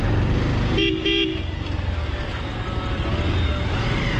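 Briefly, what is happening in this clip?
Bajaj Pulsar 220F's single-cylinder engine running as the bike is ridden.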